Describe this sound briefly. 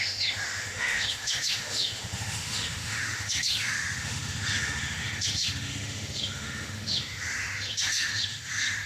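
Birds calling.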